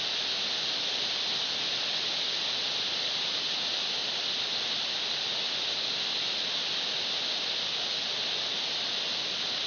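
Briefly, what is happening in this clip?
Heavy rain pouring steadily: an even, bright hiss with no pauses and no single drops or knocks standing out.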